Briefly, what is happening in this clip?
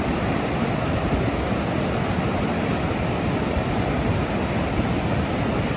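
Ocean surf breaking in a steady, even wash, with a low rumble of wind on the microphone.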